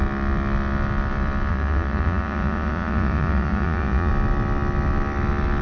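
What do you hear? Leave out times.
Honda Grom's single-cylinder engine running steadily at highway cruising speed, heard from the saddle, with wind rumbling on the microphone.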